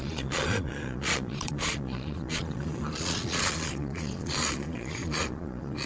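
A person slurping ramen noodles with a fork: a run of short, hissing slurps at an uneven pace.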